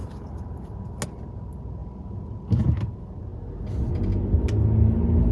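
Low rumble inside a car's cabin, with a single sharp click a little over half a second in and a brief low sound near the middle. A low steady hum builds up over the last two seconds.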